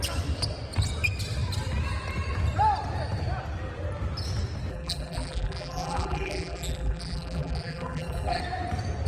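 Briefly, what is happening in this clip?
A basketball dribbled on a hardwood gym floor, with repeated bounces ringing in a large hall, over the voices of players and spectators calling out.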